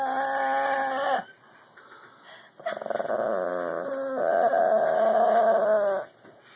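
Small long-haired dog making two long, drawn-out whining moans while being scratched, the first ending about a second in and the second lasting about three seconds. It is the ambiguous vocalizing that can't be told apart as pleasure or protest.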